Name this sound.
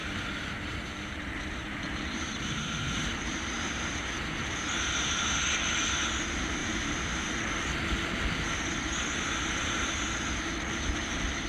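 jet ski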